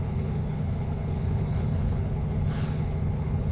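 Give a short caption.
Passenger train running at steady speed, heard from the driving cab.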